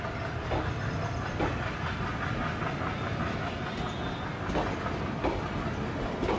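Indian Railways passenger coaches rolling past, their wheels clacking over rail joints every second or so above a steady low rumble.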